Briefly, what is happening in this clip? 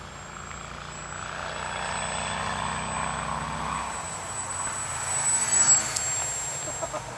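Electric motor and propeller of a Hacker SkyCarver radio-controlled glider in powered flight, the pitch rising and falling as it passes.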